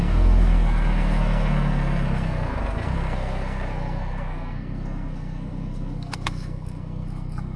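Vehicle engine running, swelling briefly about half a second in, then its sound slowly fading as the vehicle pulls away. A few light clicks near the end.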